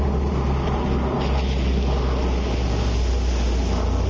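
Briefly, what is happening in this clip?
A 1990 Geo Tracker's four-cylinder engine revving as the 4x4 drives through a muddy puddle.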